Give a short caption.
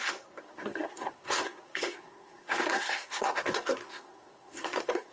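Clear plastic blister packaging of a boxed figure being handled and opened with a box cutter.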